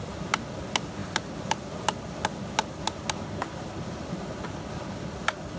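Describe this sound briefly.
A large kitchen knife chopping a pale vegetable stalk against a wooden plank.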